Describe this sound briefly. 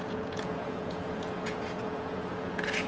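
Light metal clicks and a short scrape from pliers and new cotter pins being worked into a motorcycle drum brake's shoe retaining plate, with one sharp click late on, over a steady background hum.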